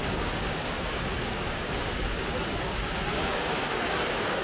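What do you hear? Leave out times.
Waterfall plunging into a pool: a steady, loud rushing of falling water.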